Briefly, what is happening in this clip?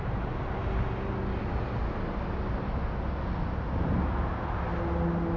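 Steady city street traffic noise: a continuous rush and low rumble of passing cars.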